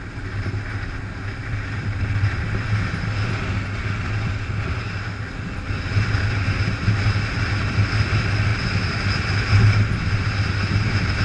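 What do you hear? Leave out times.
Motorcycle engine running steadily at road speed, with wind rushing over the bike-mounted action camera.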